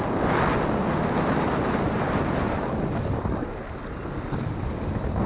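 Wind buffeting the microphone at downhill speed, over a steady rumble of mountain bike tyres and chassis rattling across a dirt and gravel trail, easing briefly about four seconds in.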